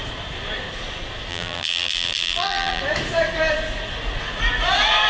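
Three sharp smacks in quick succession about one and a half seconds in, kickboxing blows landing, followed by a few shouts and then crowd voices swelling loudly near the end.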